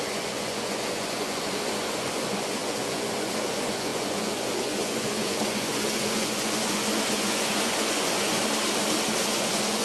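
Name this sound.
stream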